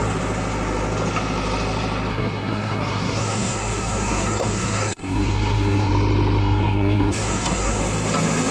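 JCB 3DX backhoe loader's diesel engine running steadily, with a few light knocks. The sound drops out briefly a little past halfway.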